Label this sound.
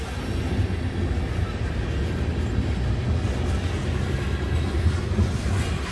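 freight train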